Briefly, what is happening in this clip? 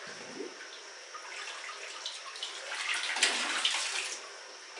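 Scattered clinks and knocks of a small metal pot and camp utensils being handled on rock.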